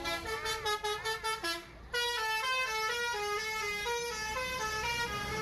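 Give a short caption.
A bus telolet horn, the multi-tone tour-bus horn, playing a quick tune of short stepped notes as the bus passes.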